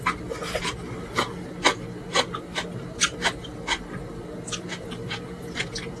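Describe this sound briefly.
Close-miked wet mouth sounds of eating soft food by hand.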